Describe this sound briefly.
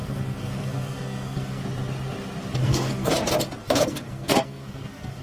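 Hitachi ZX70 7-ton excavator's diesel engine running steadily under hydraulic load as the boom and bucket are worked.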